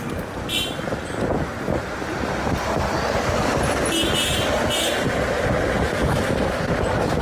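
Road traffic noise heard from a moving bicycle: a motor vehicle approaching and passing close by, the noise growing steadily louder over the second half.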